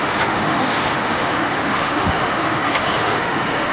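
Cloth rag rubbing over the metal of a removed diesel piston, a soft repeated wiping, with a couple of light knocks as the piston is handled.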